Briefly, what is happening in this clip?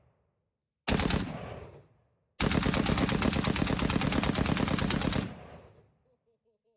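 Canik M2 QCB .50 BMG heavy machine gun firing full-auto: two brief bursts.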